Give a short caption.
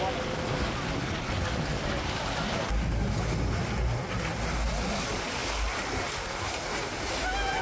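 Tour boat running through open sea, its hull throwing up churning water while wind buffets the microphone.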